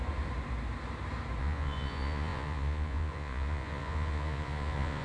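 Ricoh multifunction laser printer running a copy job: a steady mechanical whir and rumble from its motors.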